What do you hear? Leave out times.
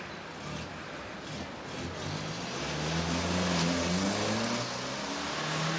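Street traffic, with van engines driving past.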